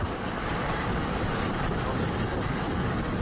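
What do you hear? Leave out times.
Steady road noise inside a moving car: a continuous low rumble of tyres and wind with no break or change.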